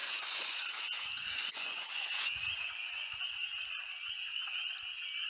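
Steady, high-pitched chorus of spring peepers calling together. Over the first half, dry grass and brush crackle as someone moves through them.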